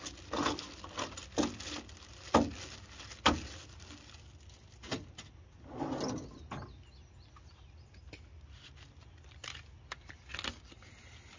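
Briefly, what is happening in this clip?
Hand tools and their packaging being handled on a metal truck bed: a string of light clinks and knocks as the tools are set down and shifted.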